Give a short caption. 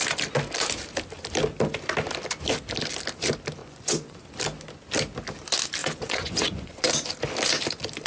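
Hands pressing, kneading and squeezing slime, giving a fast run of sharp pops and crackles as air pockets in the slime burst.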